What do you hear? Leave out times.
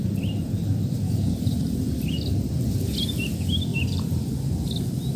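Rice-field ambience.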